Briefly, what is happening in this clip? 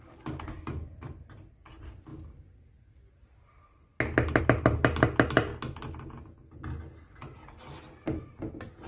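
Wooden spatula stirring and scraping cooked rice with peas in a pan, knocking against the pan now and then.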